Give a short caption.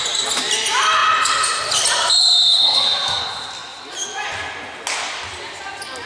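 Sounds of a live basketball game in an echoing sports hall: players' voices calling out over one another and the ball bouncing on the wooden court.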